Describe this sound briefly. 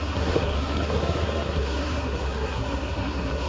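Motorcycle engine running steadily at low riding speed, heard from a camera mounted on the bike, with wind and road noise; a steady low rumble with no break.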